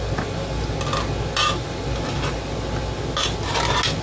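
A spoon scraping and clinking against the inside of a metal can as thick condensed cream soup is worked out into a mixing bowl: a few short, light scrapes spread across a quiet stretch.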